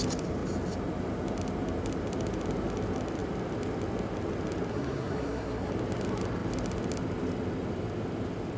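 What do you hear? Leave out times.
Car engine and tyre rumble heard from inside the cabin of a car driving slowly through town.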